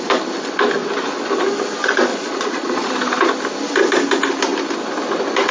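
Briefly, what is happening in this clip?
Irregular clicks and taps of a hand screwdriver working the screws under a car's plastic rear bumper, some coming in quick little clusters.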